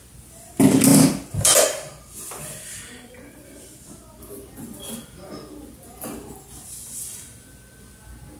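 Pliers scraping the old cloth insulation off a wire in an outlet box: two louder rasps about a half and one seconds in, then faint scratches and small clicks.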